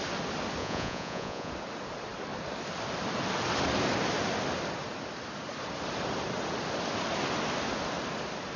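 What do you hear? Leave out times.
Small Gulf of Mexico surf breaking and washing up a sandy beach.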